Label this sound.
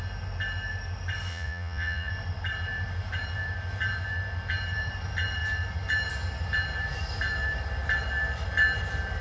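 freight train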